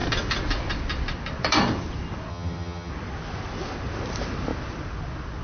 Court-St.-Étienne, Belgique - The cows
We are in a quiet rural farm. Cows are hungry as always. Seeing the farmer, they are asking for food. Many thanks to Didier Ryckbosh, the farmer, to welcome me here.